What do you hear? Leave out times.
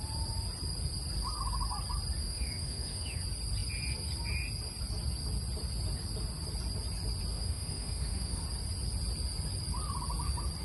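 Steady high-pitched drone of insects, with birds calling over it.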